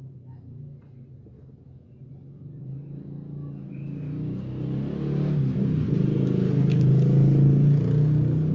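A motor vehicle's engine approaching and passing close by, growing steadily louder over several seconds and loudest near the end.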